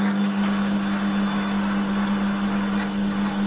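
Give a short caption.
Large engine lathe (1350 mm swing) running.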